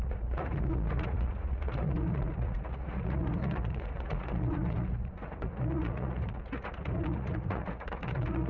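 Hail pelting a car's roof and windscreen, heard from inside the car: a loud, dense clatter of hits over a deep rumble.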